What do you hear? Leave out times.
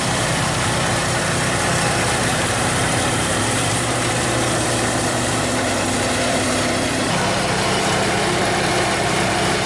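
A front-mounted RAMMY ATV mower's own small petrol engine and the quad bike's engine running steadily together while cutting tall grass.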